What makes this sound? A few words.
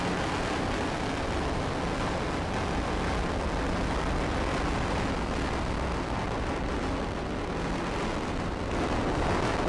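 rocket engine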